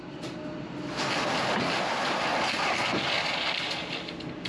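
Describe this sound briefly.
Forklift working at the side of a truck trailer, loading pallets of bagged soil: engine running, with rattling and clattering from the forks and pallets.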